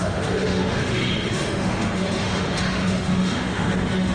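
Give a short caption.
People talking in the background over a steady low hum, with scattered short clicks and knocks.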